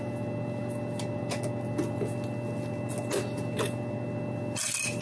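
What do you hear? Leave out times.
Plastic clicks, scrapes and rattles as the battery cover is prised off a Mac Tools automotive scan tool's rubber-booted case to get at its battery pack.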